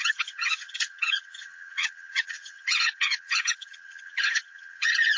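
About a dozen irregular short, high squeaky scrapes as motorcycle wiring and fittings at the rear fender are worked by hand, over a faint steady high tone.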